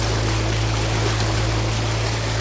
surrounded by sand, wather, camels and some hidden crocodiles